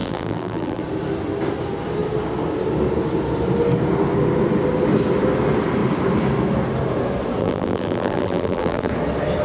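Interior of an SMRT C751B metro train pulling away from a station: a steady rumble of wheels and car body, with a faint motor whine that climbs slowly in pitch as the train gathers speed. It grows a little louder about three and a half seconds in.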